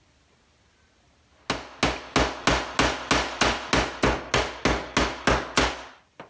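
Small hammer tapping a metal punch about fourteen times in a quick, even rhythm of about three strikes a second, each strike ringing briefly, then one faint knock.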